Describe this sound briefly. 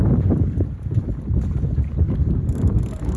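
Wind buffeting a phone microphone on an open boat at sea, a loud, uneven rumble.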